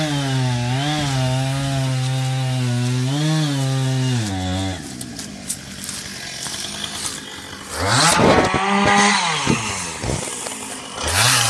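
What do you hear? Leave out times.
Chainsaw running and cutting through branches, its pitch swelling up and down with the throttle.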